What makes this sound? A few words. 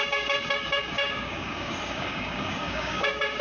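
vehicle horn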